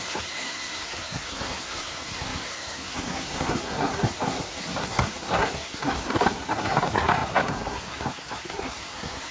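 Gusty wind buffeting the microphone: an uneven rushing with many short rumbling surges, louder from about three and a half seconds in.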